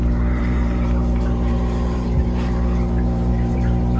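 Steady hum of aquarium equipment with water bubbling, as from an air-driven sponge filter.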